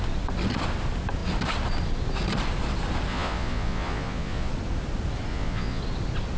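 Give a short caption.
Knife blade shaving a wooden stick.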